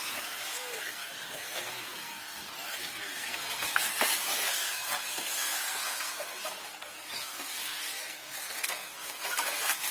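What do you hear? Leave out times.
Several radio-controlled short course trucks racing on a dirt track, the high-pitched whine of their electric motors rising and falling as they accelerate and brake.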